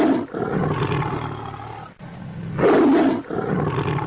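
Tiger roaring twice, about three seconds apart, each loud roar trailing off into a lower, fading rumble.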